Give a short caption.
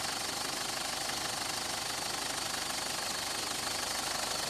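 Ford Ranger 3.0-litre Duratorq TDCi four-cylinder turbo-diesel engine running steadily at idle, heard up close with the bonnet open.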